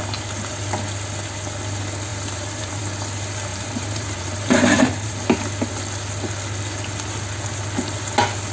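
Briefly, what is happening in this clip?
Minced pork picadillo sizzling steadily in a pan while a wooden spoon stirs it.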